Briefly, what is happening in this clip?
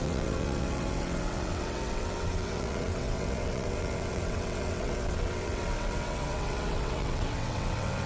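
Harley-Davidson Pan America 1250 Special's liquid-cooled Revolution Max V-twin running through its stock muffler while under way.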